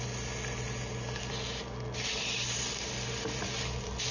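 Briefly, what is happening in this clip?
Food sizzling in a hot frying pan.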